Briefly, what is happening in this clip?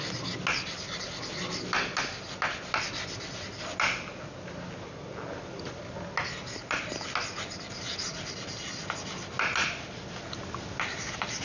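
Chalk writing on a chalkboard: irregular taps and short scratchy strokes as letters are formed, broken by a couple of brief pauses.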